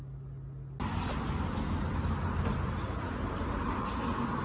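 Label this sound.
traffic noise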